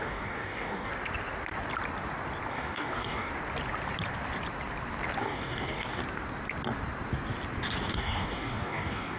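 Steady rush of river water, with a handful of sharp knocks and splashes as a brown trout is landed and handled in a landing net; the loudest knock comes about six and a half seconds in.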